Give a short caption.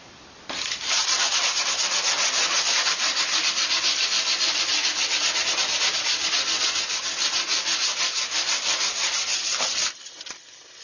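Sandpaper rubbed by hand over the cured epoxy on an EPS surfboard, roughing it up so new epoxy will adhere. The strokes go back and forth quickly.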